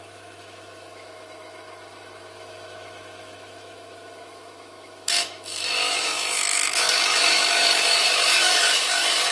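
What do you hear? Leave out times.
VEB Galvanotechnik double-ended bench grinder: the motor hums as the wheels spin free.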